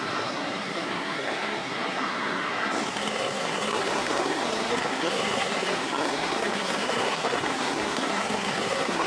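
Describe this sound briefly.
CH-53E Super Stallion helicopter heard from inside the cabin with the rear ramp open.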